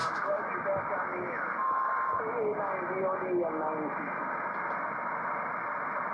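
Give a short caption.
HF single-sideband receiver audio on the 40 m band.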